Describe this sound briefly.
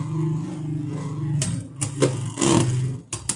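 Two Beyblade Burst spinning tops, one left-spin and one right-spin, spinning in a plastic stadium.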